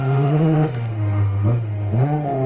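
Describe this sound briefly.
Rally car speeding along a gravel forest stage, its engine revving hard with pitch repeatedly rising and dropping as it shifts and lifts.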